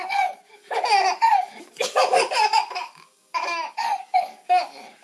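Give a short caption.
A baby laughing and squealing with delight in a run of short, high-pitched laughs, some gliding up and down in pitch.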